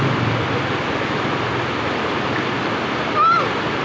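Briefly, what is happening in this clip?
Shallow river water rushing over rocks and splashing around people wading and swimming, a steady wash of noise.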